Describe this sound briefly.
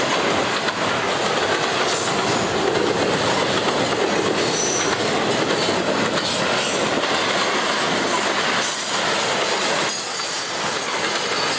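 A CSX double-stack intermodal freight train's container-loaded well cars rolling past. It makes a loud, steady rumble and rattle of steel wheels on rail, with brief high-pitched wheel squeals now and then.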